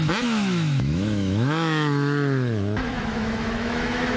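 Yamaha MT-09's three-cylinder engine through an Akrapovic full exhaust, revved in quick throttle blips that rise and fall sharply. About three seconds in it gives way to a steadier, slowly climbing engine note with a rush of wind noise.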